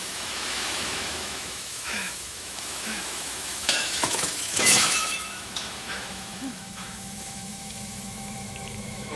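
Loose sand pouring and hissing onto the floor from a shattered glass display case, with scattered clinks of broken glass settling; the sharpest clink comes about four and a half seconds in. A low hum and faint steady tones come in over the last few seconds.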